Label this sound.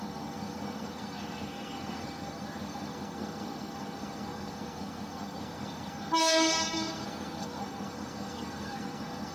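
locomotive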